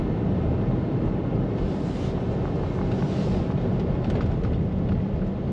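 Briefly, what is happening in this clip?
Steady road and engine noise of a moving car, heard inside the cabin as a constant low rumble.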